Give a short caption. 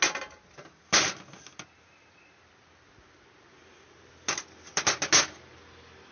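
Chainsaw side cover pieces and metal clamping plates knocking and clattering as they are handled and set down on a workbench.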